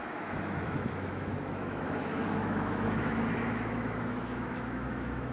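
Steady outdoor background noise with a faint low hum, starting abruptly at a cut.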